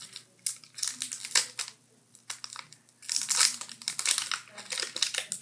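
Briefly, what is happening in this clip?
Foil Pokémon booster-pack wrapper crinkling and tearing as it is opened by hand, in many short, irregular crackles.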